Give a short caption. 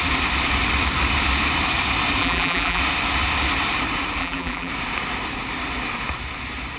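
Steady rush of wind on a motorcycle-mounted camera's microphone at highway speed, over a low drone of engine and tyre noise.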